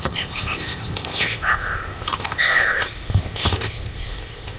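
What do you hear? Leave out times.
Sharp clicks and cracks of cooked crab shell being pulled apart by hand and sucked at by mouth.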